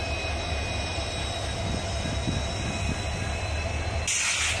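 Electric freight locomotive hauling a goods train slowly past: a steady low hum with faint steady high whining tones. Near the end a sudden loud hissing burst lasts about half a second.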